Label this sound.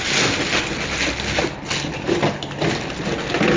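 plastic bag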